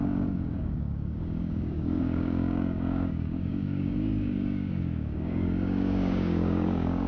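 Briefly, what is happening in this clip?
Yamaha WR155 dirt bike's single-cylinder four-stroke engine running under constantly changing throttle. Its pitch rises and falls.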